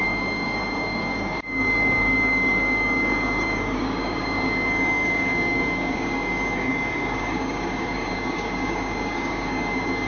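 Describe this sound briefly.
Steady mechanical hum with a constant high-pitched whine.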